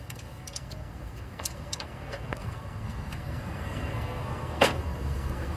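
Scattered light clicks and one sharper knock about five seconds in, from hands working on a car's carburetor and intake parts, over a low steady rumble.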